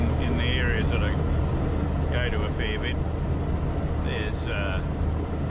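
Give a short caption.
Heavy truck's diesel engine and road noise heard from inside the cab, a steady drone while cruising at highway speed.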